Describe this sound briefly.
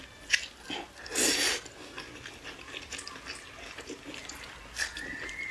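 Close-miked eating of noodles and meat slices in spicy chili-oil broth: wet slurping and chewing, with three louder slurps spread through and small clicks of chopsticks.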